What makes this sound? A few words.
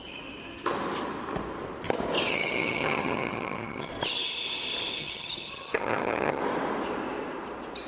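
tennis ball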